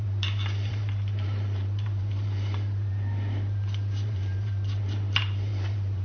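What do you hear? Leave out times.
Metal parts clinking and knocking as the power-feed motor and its aluminium mounting plate are handled and fitted against the milling machine table.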